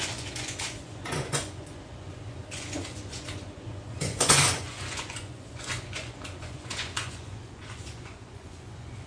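Kitchen handling sounds of making instant coffee: a coffee sachet rustled and torn open and tipped into a cup, with light knocks and clinks of dishes and cutlery on the counter. The loudest is a short, sharp rustle about halfway through.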